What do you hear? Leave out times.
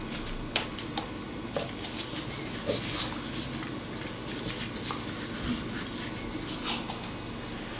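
Close handling sounds of nitrile-gloved hands working raw squid on a cutting board.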